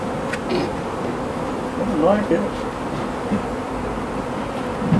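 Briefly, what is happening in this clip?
Honey bees humming steadily around an opened hive.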